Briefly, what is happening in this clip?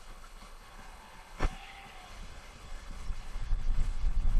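A horse left alone in its field whinnying.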